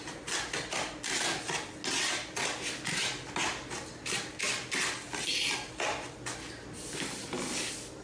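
Metal fork scraping and tapping against a plate while stirring seasoning into flour, in quick, irregular strokes.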